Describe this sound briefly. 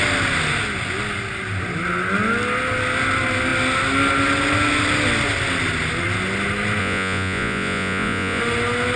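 Snowmobile engine running hard at speed, its pitch rising and falling over and over as the throttle is opened and eased off through the trail's bends, with wind rushing over the helmet microphone.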